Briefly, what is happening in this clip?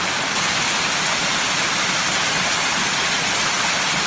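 A small forest stream rushing over rocks, a steady, even rush of water.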